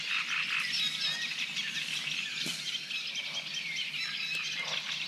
Puszcza Zielonka Landscape Park, Trojanka Springs - Frogs - peat bog alarm
Early morning on a cold May day, 5 a.m. Trojnka springs is a lovely, isolated place in the middle of Puszcza Zielonka (Zielonka Forest) Landscape Park. A place to sleep for many species of waterfowl and a popular waterhole for local animals. In this part of the year hundreds of frogs go through their annual mating rituals making extremely loud noises. The one who will do it the loudest will win the competition.